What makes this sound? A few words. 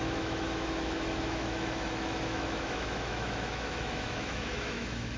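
engine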